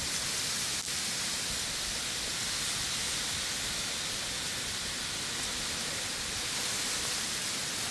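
Steady, even hiss of outdoor background noise, with one short sharp click about a second in.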